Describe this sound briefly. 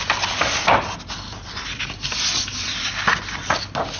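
A sheet of paper being folded by hand: rustling and sliding as it is handled, and dry scraping strokes as fingers press the creases flat. It comes in bursts.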